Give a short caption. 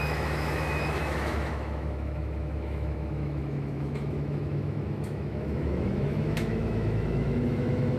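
NefAZ 5299 city bus heard from inside the passenger cabin: a steady engine rumble with road noise.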